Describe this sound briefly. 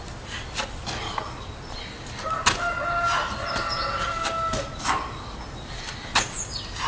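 A man doing burpees on gravel.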